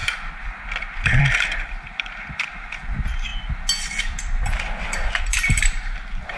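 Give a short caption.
Small metal parts and tools being handled and put away: an irregular scatter of light clicks, taps and clinks.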